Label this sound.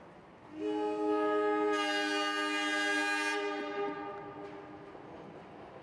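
train horn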